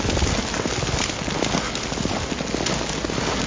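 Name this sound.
footsteps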